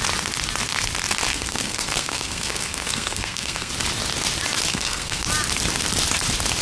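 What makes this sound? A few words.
fire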